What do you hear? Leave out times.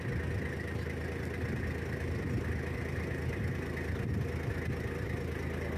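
Vehicle engine idling with a steady low hum, with scattered short knocks and faint voices.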